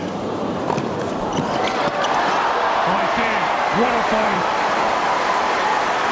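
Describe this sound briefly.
A long tennis rally.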